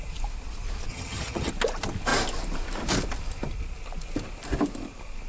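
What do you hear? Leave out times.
Handling noises in a fishing boat: irregular clicks, knocks and a few short scrapes over a steady low rumble.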